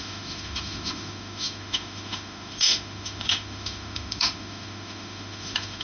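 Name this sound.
plastic parts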